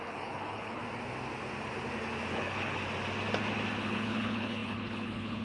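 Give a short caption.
Ford Raptor pickup driving on a backcountry road: its engine runs under varying throttle over steady tyre and road noise.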